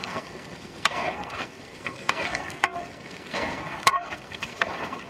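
A long-handled perforated metal ladle stirs and scrapes through thick, steaming chicken curry in a large metal pot, in repeated swishing strokes. Several sharp clinks of the ladle against the pot come through, the loudest about three and a half seconds in, one with a short metallic ring.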